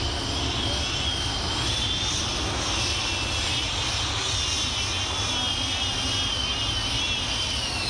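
Tractor-pulling engine running at full power: a heavy rumble under a high-pitched whine that climbs slightly, then slides down near the end as the engine comes off power.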